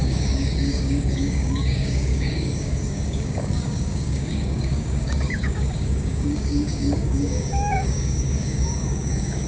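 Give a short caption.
Outdoor ambience of insects trilling steadily.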